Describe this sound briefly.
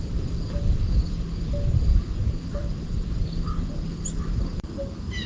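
Small songbirds calling around a feeder: repeated short, high chirps and paired notes.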